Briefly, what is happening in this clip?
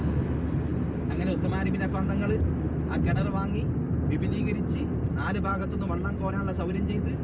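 Steady road and engine rumble inside a moving car's cabin.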